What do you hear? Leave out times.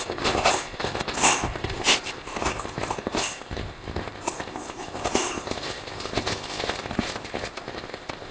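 Steady rain pattering on a tarp, broken by scattered sharp clicks and clinks as camping gear is unpacked and handled, including a metal mosquito-coil case.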